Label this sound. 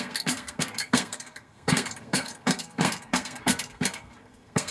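hydraulic press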